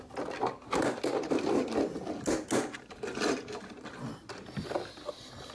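Clicking and clattering of a clear plastic compartment case of diecast toy trucks being handled, a rapid run of knocks that thins out toward the end.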